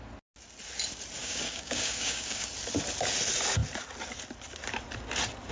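Hands packing a small order: packaging crinkling and rustling, with light knocks and one louder low thump about three and a half seconds in.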